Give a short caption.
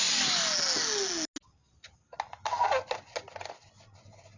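Angle grinder with a cutting disc running and cutting through 90 mm plastic pipe: a loud, steady whine with grinding noise.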